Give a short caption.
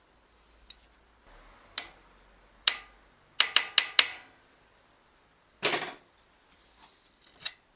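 Metal tools clinking and knocking on the steel cotter pin and nut of a vintage Göricke bicycle's cottered crank as the rusty cotter is worked loose and removed.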